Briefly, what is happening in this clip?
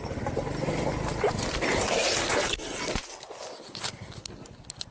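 Wind and road rush from riding on a motorcycle.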